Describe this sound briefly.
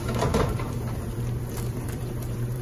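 Tongs lifting boiled noodles out of a wok of hot water into a plastic tray: a light patter of dripping water and a few soft clicks.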